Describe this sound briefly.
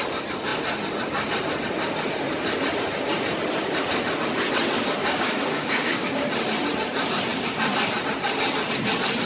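Steam-hauled passenger train rolling along the track, heard from beside a carriage: a steady rush of wheel, rail and wind noise with a dense run of short clicks.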